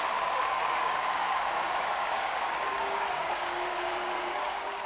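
Recorded crowd applause, a steady even clapping that fades away near the end.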